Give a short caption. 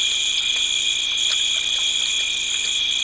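Steady chorus of night insects trilling at several high pitches.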